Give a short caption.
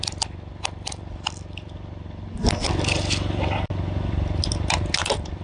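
Hard objects crushed under a car tyre.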